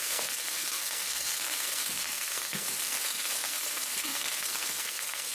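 Ribeye steak searing in a smoking-hot cast iron skillet with olive oil: a steady sizzle with many fine crackles of spitting fat and oil.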